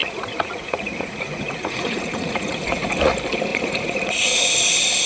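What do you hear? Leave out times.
A scuba diver breathing through a regulator underwater.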